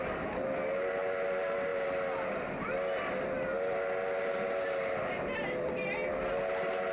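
Steam whistle of Sierra Railway No. 28, a Baldwin steam locomotive, blowing long blasts with short breaks between them and a brief toot about three seconds in, as it approaches a road grade crossing. Beneath it is the steady noise of the moving train.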